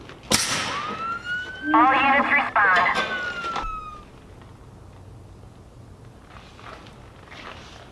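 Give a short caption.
Pressure pot being vented: air hisses out suddenly and whistles briefly with gliding tones. Later a drill driver runs in a rapid rattling burst, backing the screws out of a bolted plastic resin mold box. A long hiss follows and fades away.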